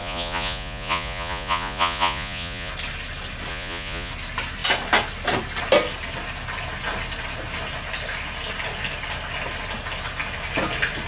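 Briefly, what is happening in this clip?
Kitchen tap running into a sink, with clinks and knocks of items being handled under the water.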